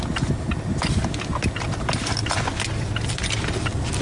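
Low, steady hum of a car's idling engine inside the cabin, with scattered small clicks and knocks as items are handled while the driver's licence and papers are fetched.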